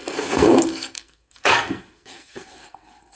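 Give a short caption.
Clear plastic bags of furniture screws and wooden dowels being handled on a wooden tabletop: rustling and rubbing.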